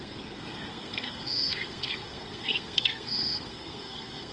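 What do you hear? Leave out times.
Savanna bush ambience.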